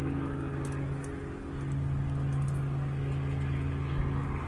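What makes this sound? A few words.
engine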